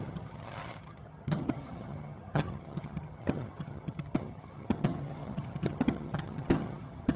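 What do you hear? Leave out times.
Fireworks going off: sharp bangs at irregular intervals, sometimes several in quick succession, over a steady rushing background.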